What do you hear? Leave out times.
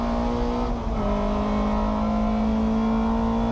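Race car engine running hard. Its pitch climbs slowly through each gear and drops sharply at the gear changes, several times over the half-minute.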